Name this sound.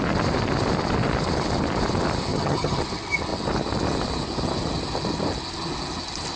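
wind noise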